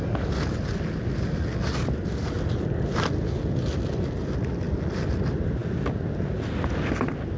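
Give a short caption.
Steady low rush of beach wind and surf on the microphone, with a clear plastic bag crinkling as bait is handled.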